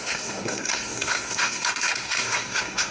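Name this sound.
laser machine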